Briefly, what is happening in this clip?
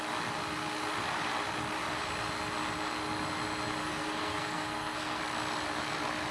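SAB Goblin Urukay electric radio-controlled helicopter in flight: the steady whine of its motor and drivetrain with the whoosh of the main rotor blades.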